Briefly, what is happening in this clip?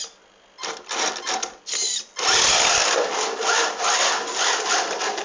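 Electric RC drift car's motor whining as it revs up and down in surges, with its tyres scrubbing and sliding across a tiled floor.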